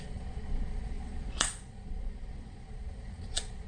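Three faint, sharp clicks of a tactical flashlight's push-button tail switch being pressed as the light is tested with a new battery; the middle click is the loudest.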